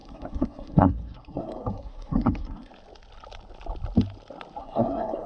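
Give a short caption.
Muffled water sound picked up by a camera underwater: sloshing and gurgling.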